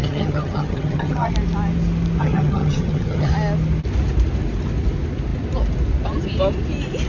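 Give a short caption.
Steady low rumble of an airliner's engines and cabin noise, heard from inside the cabin.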